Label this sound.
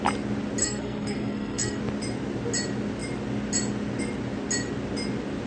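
clock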